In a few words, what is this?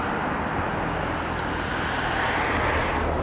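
vehicle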